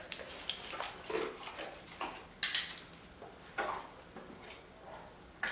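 A dog shifting about on a tiled floor during clicker training: scattered light taps and small dog noises, with one sharp, louder click about two and a half seconds in.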